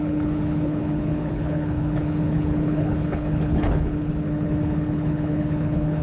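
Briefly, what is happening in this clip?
Rear-loading garbage truck running its packer: the engine and hydraulic pump hold a steady whine while the packer blade sweeps and compacts the trash in the hopper.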